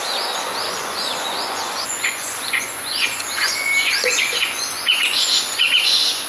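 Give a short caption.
Outdoor daytime ambience of many birds chirping and singing in quick, short calls over a steady high insect drone.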